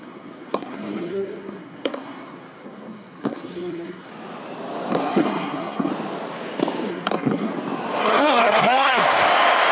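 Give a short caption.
Tennis rally on a grass court.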